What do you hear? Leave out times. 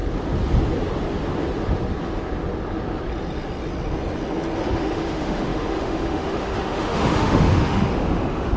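Wind buffeting a GoPro's microphone as the mountain bike rolls along, a continuous low rumbling rush.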